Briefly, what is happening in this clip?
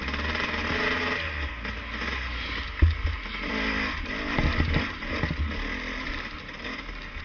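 Dirt bike engine revving up and down while riding a rough trail, with wind rumbling on the microphone and repeated knocks from the bumps.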